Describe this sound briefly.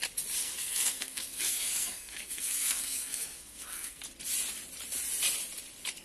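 Stiff coconut-leaf-rib broom sweeping dry leaves and twigs across a dirt path.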